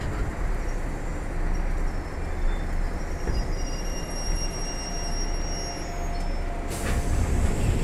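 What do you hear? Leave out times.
Enshu Railway 1000 series electric train running, heard from inside the car by the gangway between cars: a steady rumble of wheels on rail and the running gear.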